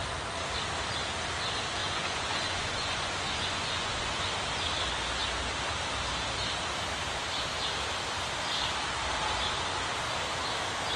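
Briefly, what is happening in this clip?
Outdoor ambience: birds chirping in short, frequent calls over a steady background hiss.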